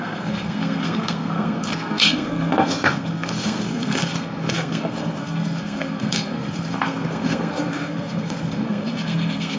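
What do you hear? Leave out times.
Highlighter marker tips scratching and rubbing on paper as small shapes are coloured in.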